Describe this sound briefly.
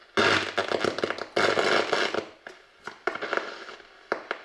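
Hitachi TRK-8800 boombox radio hissing and crackling through its speakers as the tuning knob is turned across the dial: loud bursts of static.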